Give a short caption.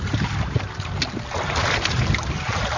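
Fishing net full of sardines being hauled by hand over the side of a boat, water splashing and dripping off the mesh, with scattered light knocks and clicks of net and fish against the hull.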